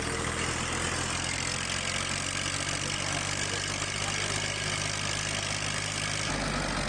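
A farm tractor's engine running steadily as the tractor pulls on a taut chain; the sound shifts about six and a half seconds in.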